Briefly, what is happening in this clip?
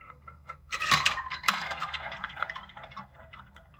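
Plastic balls rolling one at a time through a plastic building-block marble run, each run a rattling roll through the tubes and spiral funnels that ends in clacks as the ball drops and knocks into the balls lined up in the bottom track. About five such runs, with quiet gaps between them and a couple of single sharp clicks.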